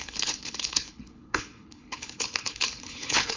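A trading-card pack wrapper crinkling and tearing as it is ripped open, in quick crackles, with one sharp click a little before halfway.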